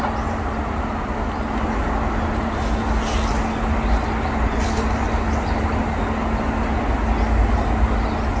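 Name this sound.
traffic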